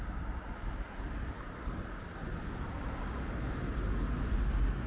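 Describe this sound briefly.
Road traffic: a motor vehicle's engine running close by over a steady low rumble, its pitch shifting up and down as it moves.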